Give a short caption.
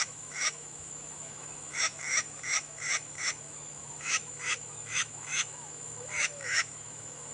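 Bicolored wren calling.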